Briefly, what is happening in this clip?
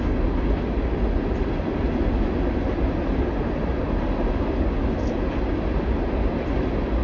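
CPKC mixed freight train's cars rolling past, a steady rumble with no break.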